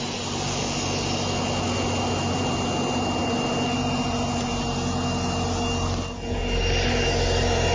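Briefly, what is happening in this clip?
Corded circular saw with a diamond blade grinding through asphalt in a long, steady cut, its motor whine running over a continuous machine drone.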